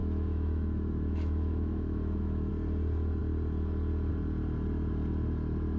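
Small boat's engine running steadily under way: a constant low hum with even overtones above it. One brief knock comes just under one and a half seconds in.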